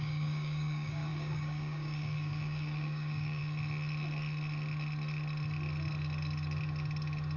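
Vacuum pump running with a steady hum while it draws the air out of mountain-bike fork foam rings soaked in fork oil, to saturate them fully. A lower hum joins about five and a half seconds in.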